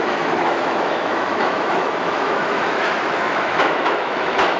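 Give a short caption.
New York City subway train cars running along the station platform: a steady rumble of steel wheels on rail.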